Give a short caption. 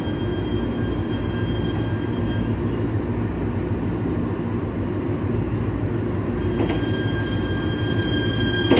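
ET127 series electric train standing at the platform with a steady low hum.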